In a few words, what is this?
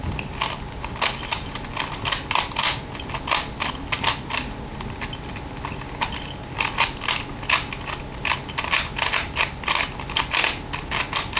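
twisty puzzle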